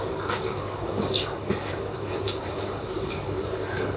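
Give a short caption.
Two people eating rice and chicken curry by hand: faint wet chewing and lip-smacking with fingers squishing rice on plastic plates, a string of small scattered clicks and smacks over a faint steady hum.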